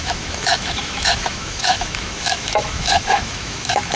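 Short animal calls repeated about every half second, some with sharper clicks among them.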